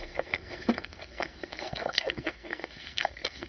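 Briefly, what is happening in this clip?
Close-miked chewing of a chicken ranch wrap: irregular wet mouth clicks and soft crunches.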